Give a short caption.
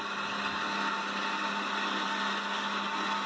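12-volt DC motor of a homemade solar tracker running steadily as it turns the panel array, a constant hum with a higher whine above it.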